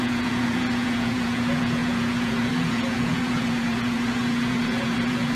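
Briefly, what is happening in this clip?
Steady low electrical or mechanical hum with an even hiss behind it, unchanging throughout.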